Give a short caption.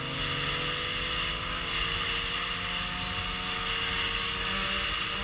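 Vehicle engine running at speed, its pitch rising several times as it accelerates, over a steady rush of wind noise.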